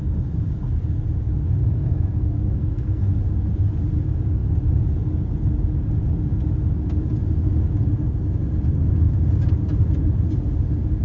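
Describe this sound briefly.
Car being driven at a steady speed: a continuous low rumble of engine and tyre noise, with a faint steady hum and a few faint clicks.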